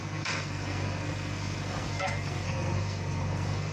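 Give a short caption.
JCB 3DX backhoe loader's diesel engine running steadily while the backhoe digs into soil and sand, with a few sharp metallic knocks from the bucket and arm linkage.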